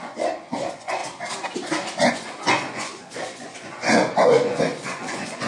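Small fluffy dog vocalizing in a run of short, irregular yaps, the loudest about four seconds in.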